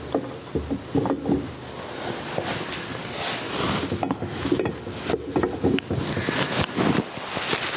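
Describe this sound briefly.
Scattered light metallic clicks and knocks of a set screw being tightened down onto the flat of an arbor press's hand wheel shaft, with the cast hand wheel turned by hand in between.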